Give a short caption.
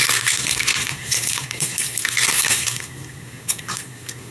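Paper planner stickers being peeled from their backing sheet and handled.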